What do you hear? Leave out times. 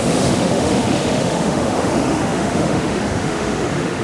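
Ocean surf.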